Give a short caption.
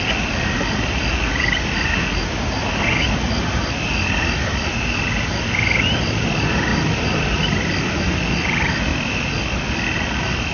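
Frog-like chirping and croaking calls repeating over and over.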